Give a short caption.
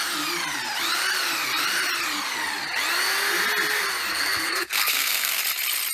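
Hitachi FCJ55 jigsaw running unloaded in several runs, its motor speed rising and falling, with short breaks between runs. Part of it is the jigsaw before its gears were repacked with grease, when it sounded rough because the original grease had dried up.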